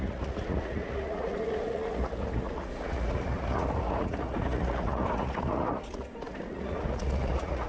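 Mountain bike riding a dirt trail, heard from the rider's camera: wind buffeting the microphone with a heavy low rumble, tyres on dirt and the bike rattling with many small clicks, with a steady hum coming and going.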